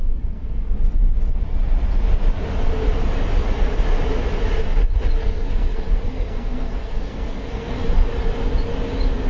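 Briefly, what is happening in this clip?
Class 700 Thameslink electric multiple unit passing at speed.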